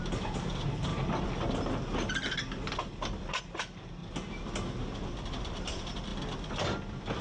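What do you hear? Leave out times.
Small Plymouth gasoline locomotive with a cabin car rolling along jointed track, its engine a low rumble under clicking wheels.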